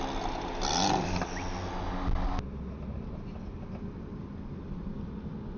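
A lowered car's engine running as it rolls slowly past, with a brief louder burst about a second in. The sound cuts off abruptly after about two and a half seconds into a quieter, steady low engine rumble.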